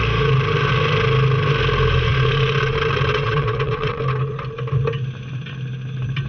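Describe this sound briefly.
Engine of a small caged race car running steadily, heard from on board.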